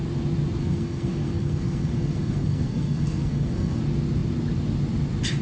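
Airbus A320 cabin on the ground with its engines running: a steady low rumble with a constant hum. One light click about five seconds in.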